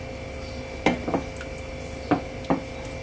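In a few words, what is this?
spatula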